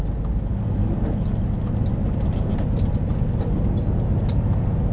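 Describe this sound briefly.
Class A motorhome on the move.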